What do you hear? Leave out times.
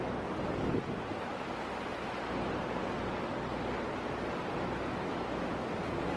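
Wind buffeting the microphone and water rushing past the hull of a boat underway, with a low engine drone beneath.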